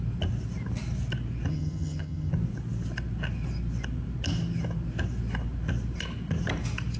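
Wooden rolling pin rolled back and forth over a clay slab, its ends riding on wooden guide strips: scattered sharp clicks and knocks over a steady low hum, the loudest knock about four and a half seconds in and a quick cluster shortly before the end.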